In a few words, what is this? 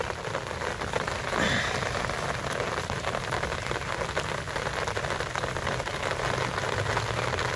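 rain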